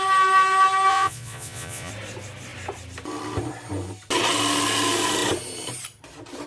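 A random orbit sander runs with a steady whine and cuts off a little after half a second in. Then comes quieter rubbing from pine being hand-sanded along an edge. About three and a half seconds in, a Bosch cordless drill spins a hole saw into a pine panel for about a second, followed by a few knocks.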